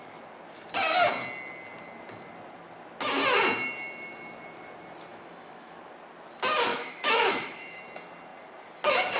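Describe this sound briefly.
Thin jute string being pulled taut and wound over a multi-break cylinder shell break by hand.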